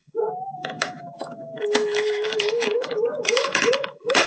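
Plastic clicks and rattles of a lighted rocker switch being handled and pressed into a square cutout in a plastic shifter bezel, ending in a loud sharp snap near the end as the switch's clips catch.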